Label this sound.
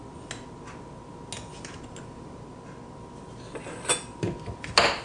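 spoon in pot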